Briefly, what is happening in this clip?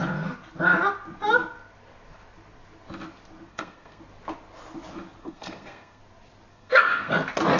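Five-and-a-half-week-old Belgian Malinois puppy yipping and barking in play.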